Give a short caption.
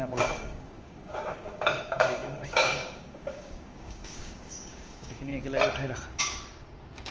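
Stainless-steel exhaust pipes and muffler clinking and knocking against each other and the scale as they are stacked onto a glass-topped weighing scale.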